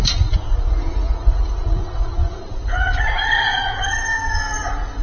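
A rooster crows once, a drawn-out call of about two seconds starting around two and a half seconds in. A few sharp clicks come near the start, over a steady low rumble.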